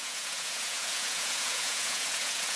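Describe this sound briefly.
A small creek spilling over stepped rock ledges.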